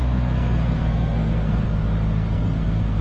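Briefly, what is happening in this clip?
Motorcycle engine running steadily on a mountain descent, under wind and road noise.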